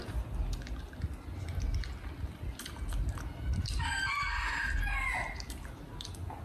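An animal call lasting about a second and a half, starting about four seconds in, over faint scattered clicks.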